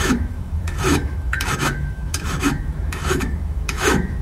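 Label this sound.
file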